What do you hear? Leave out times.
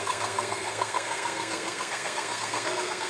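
Hornby R150 B12 model steam locomotive running on track, its tender's simple mechanical chuffer (a tab on a tender wheel flicking a small plastic piece) giving a fast, even, half-realistic chuffing clatter.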